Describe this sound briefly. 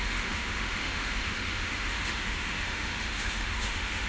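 Steady machinery noise: a low rumble with hiss and a faint constant hum, with a few faint clicks.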